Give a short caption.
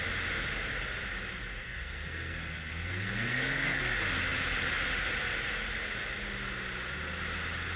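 A 2013 Arctic Cat XF 1100 Turbo snowmobile's turbocharged engine riding along a trail.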